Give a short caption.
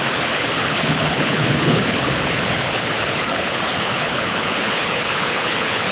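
Heavy rain falling steadily.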